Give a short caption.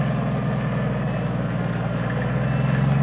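Old open-top Jeep's engine running under heavy load as it works through deep mud.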